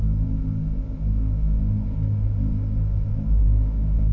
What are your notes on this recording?
sound of pikk jalg street, recorded in resonating rain drain